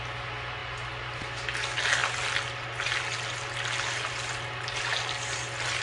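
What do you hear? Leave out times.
A chef's knife ticking against a cutting board a few times as cooked lobster is chopped.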